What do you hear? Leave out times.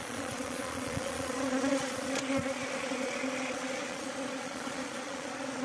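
Many honey bees buzzing around cut honeycomb in a steady, continuous hum.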